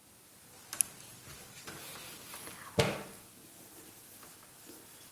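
Marker pen writing on a whiteboard: faint scratching strokes, with a small click about a second in and a sharper knock about three seconds in.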